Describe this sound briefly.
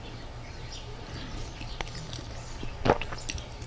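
Close-miked eating sounds: soft chewing and small wet mouth clicks over a steady low hum.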